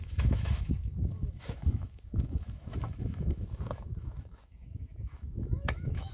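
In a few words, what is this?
shovel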